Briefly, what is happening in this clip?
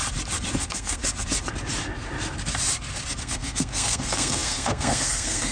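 Hands rubbing and smoothing a sheet of sound-deadening mat down onto a car door panel.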